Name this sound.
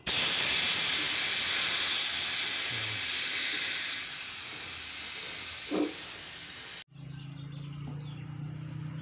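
gas hiss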